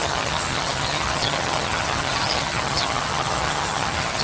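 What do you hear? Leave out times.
Outdoor field ambience.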